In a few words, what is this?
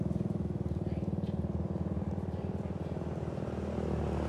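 engine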